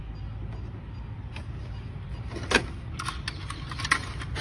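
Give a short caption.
Backhoe loader air filter element being pushed into its housing and the cover fitted over it: scattered plastic knocks, clicks and scrapes.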